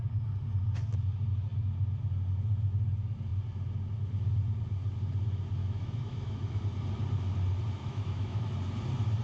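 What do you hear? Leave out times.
A pair of GE AC44i diesel-electric locomotives hauling a loaded iron-ore train out of a tunnel.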